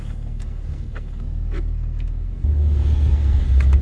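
Volkswagen Phaeton heard from inside the cabin as it moves off: a low steady rumble that jumps louder about two-thirds of the way through as the car pulls away.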